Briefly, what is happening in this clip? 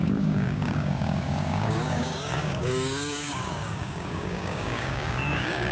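Motocross bike engines revving hard, their pitch rising and falling with throttle and gear changes.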